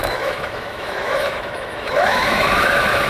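RC car driving over rough ground, its drivetrain clattering, with the electric motor's whine rising and falling as it speeds up about two seconds in, the loudest part.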